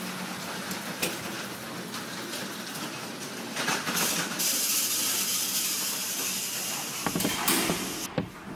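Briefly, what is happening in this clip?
A wheeled equipment stand rattling as it is pushed at a run along a hard corridor floor.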